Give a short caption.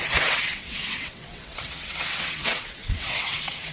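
Rustling of watermelon leaves and footsteps in dry soil as a person moves among the plants picking flowers, coming in repeated short swells, with a few sharp clicks.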